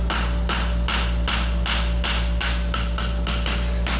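Hand hammer striking the end of a red-hot steel horseshoe bar held upright on an anvil, about three blows a second, each with a short metallic ring: upsetting the heel end to rebuild its thickness. A steady low hum runs underneath.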